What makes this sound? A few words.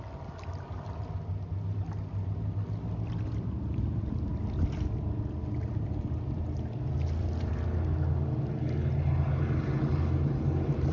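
boat engine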